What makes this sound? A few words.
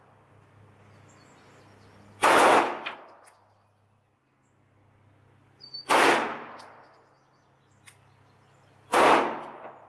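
pistol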